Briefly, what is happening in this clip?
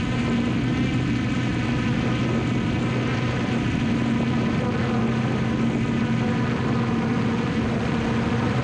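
Traxxas Aton quadcopter's electric motors and propellers whining, heard from a camera mounted on the drone itself.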